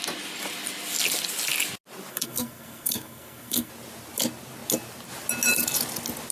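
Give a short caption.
Hands kneading and squeezing slime, making dense crackling and popping clicks.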